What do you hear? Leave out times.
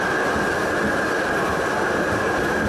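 R68 subway car running at speed through a tunnel, heard from inside the car: a loud, steady rumble and rattle of wheels on rail, with a steady high whine over it.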